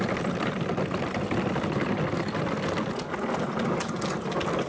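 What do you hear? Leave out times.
A kids' quad bike and a towed wheeled trolley rolling over loose gravel.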